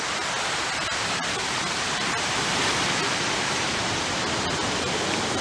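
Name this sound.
ocean waves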